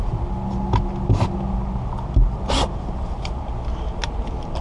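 A cordless drill driving a windshield cut-out tool stops right at the start. Scattered knocks and clicks follow as the drill and tool are handled, the loudest a thump about two and a half seconds in, with a brief scrape just after.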